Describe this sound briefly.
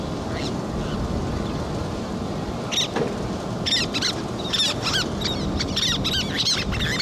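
Least terns calling.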